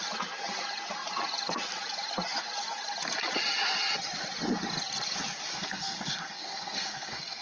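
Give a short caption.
Outdoor wildlife sound with no voice: scattered small clicks and rustles over a faint steady hum.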